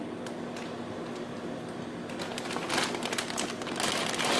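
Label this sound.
noodles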